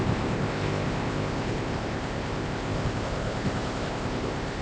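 The 35-metre Aling Aling waterfall in full flow: a steady, even rush of falling water.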